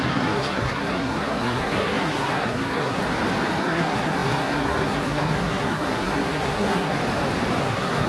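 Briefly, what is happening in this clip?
Steady, loud din of a large indoor water park: rushing water from slides and water features mixed with the indistinct chatter of many people.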